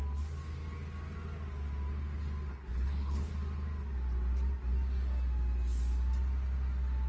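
LiuGong wheel loader's diesel engine running as the loader creeps down a muddy slope: a steady low rumble with a wavering whine above it.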